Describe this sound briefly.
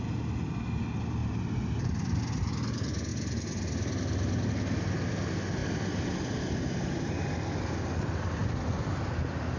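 Combine harvester running steadily and loudly.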